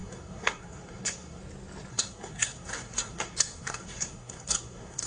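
Close-miked chewing of sticky sesame-glazed pork: a string of irregular sharp clicks and crackles from the mouth, mostly from about half a second in, over a steady low hum.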